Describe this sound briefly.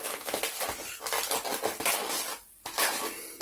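Polystyrene foam takeaway box being handled and its lid pressed shut: crinkling, squeaky foam rubbing and creaking.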